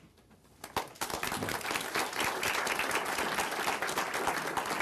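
Small audience applauding, many people clapping at once, starting about a second in.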